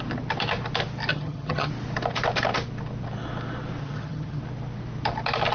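Computer keyboard typing: quick runs of key clicks, with a pause of about two seconds in the middle.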